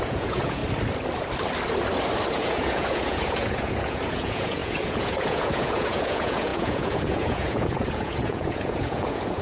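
Small waves lapping and splashing against shoreline rocks, with wind buffeting the microphone.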